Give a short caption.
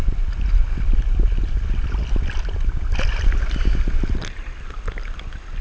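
Sea water sloshing and gurgling over a waterproof camera held at the surface and dipped under it.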